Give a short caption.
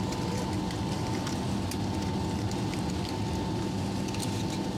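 Steady cabin noise of a Boeing 757-200 taxiing after landing: a low hum from the jet engines at idle with air hiss, a thin steady whine, and small rattles now and then.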